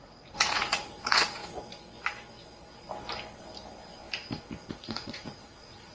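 Young kitten licking and gnawing at a chair leg's plastic foot: faint wet smacks and small clicks, with a quick run of them about four seconds in.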